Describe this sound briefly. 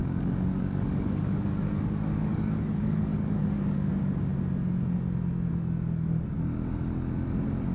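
Triumph Speed 400's single-cylinder engine and exhaust under way, the note rising and falling with the throttle and breaking off sharply a few times.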